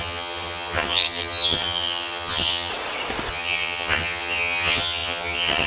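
Birds chirping and whistling, one call rising and then sliding slowly down, over footsteps on a dirt trail about once a second. The sound fades in at the start.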